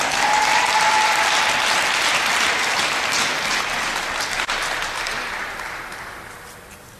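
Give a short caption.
Audience applauding in an ice rink.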